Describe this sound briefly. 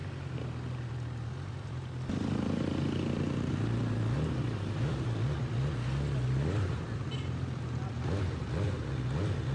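Honda CB1000R inline-four engine running through its stock exhaust while the bike is ridden in traffic.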